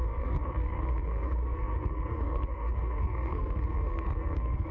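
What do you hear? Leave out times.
Wind buffeting a bike-mounted GoPro's microphone while riding a road bike at speed: a loud, steady, low rumble with no breaks.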